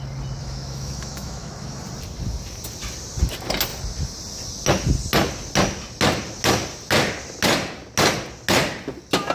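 Hammer tapping a bearing down into a skidder axle's steel planetary gear. About halfway in come about ten sharp metal strikes, roughly two a second.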